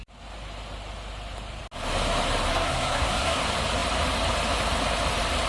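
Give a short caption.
Isuzu V-Cross pickup truck driving, its engine and road noise running steadily.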